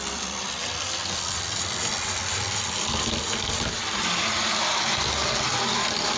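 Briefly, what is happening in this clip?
N scale Atlas EMD E7 model diesel locomotive running on the track: its small electric motor whirring and its wheels running on the rails.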